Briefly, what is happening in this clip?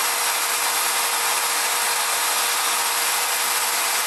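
Makita corded hammer drill running free at a steady full speed, held on by its trigger lock-on button.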